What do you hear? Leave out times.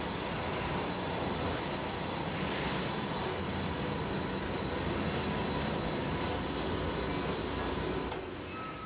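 Electric rack-railway train of the Rigi railway passing close by.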